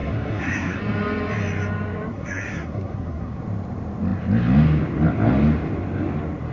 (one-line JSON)
{"title": "Riversdale Way, Newcastle upon Tyne, UK - Newburn Hough Industrial Estate", "date": "2020-02-08 14:02:00", "description": "Recorded near Hanson plant with a Tascam DR-05 placed in an WeatherWriter clipboard as a windshield. Noise of scrambling motorcycles from adjacent land.", "latitude": "54.97", "longitude": "-1.72", "altitude": "5", "timezone": "Europe/London"}